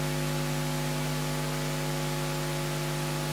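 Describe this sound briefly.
Steady electrical mains hum in the recording, one low tone with several evenly spaced overtones over a faint hiss.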